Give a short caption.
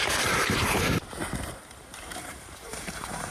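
Cross-country skis running fast along a snowy trail, with wind rushing over the camera microphone and scrapes and clicks from the skis and poles.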